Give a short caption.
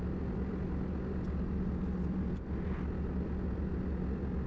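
Hepco backhoe loader's diesel engine idling steadily, heard from the operator's cab: an even, unchanging low drone.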